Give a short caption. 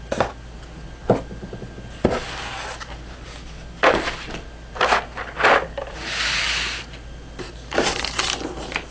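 Small cardboard boxes and packaging handled by hand: repeated bursts of crinkling, tearing-like rustle mixed with sharp clicks and taps as items are picked up and set down.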